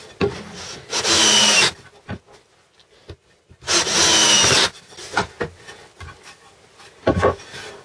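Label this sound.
drill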